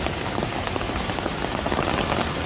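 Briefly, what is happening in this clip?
Heavy rain pouring onto a paved street and wet road, a dense steady hiss of drops splashing on the surface.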